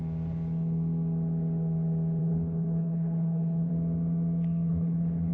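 Motorboat engine running at steady speed, a constant drone that gets a little louder about half a second in and then holds.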